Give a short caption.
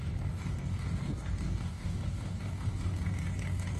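Car and truck engines idling and running at low speed, a steady low rumble.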